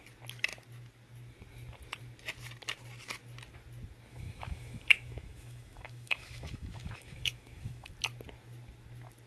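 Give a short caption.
Close-up chewing and biting, with scattered sharp crackles that fit the handled foil wrapper of the chocolate egg. A steady low hum runs underneath.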